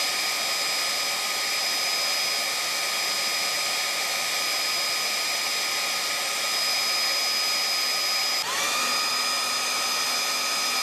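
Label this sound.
heat gun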